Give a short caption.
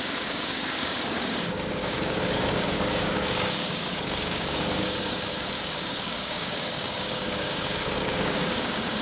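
Pressure washer running steadily, its engine under the hiss of a rotary surface cleaner's water jets spinning against a concrete sidewalk. One of the surface cleaner's spray tips is partly clogged and not working right.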